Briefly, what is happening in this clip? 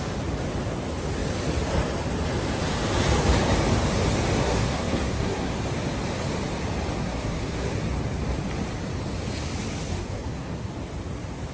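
Heavy king-tide surf: rough waves breaking and washing against a seawall, a continuous rush that swells as each wave breaks.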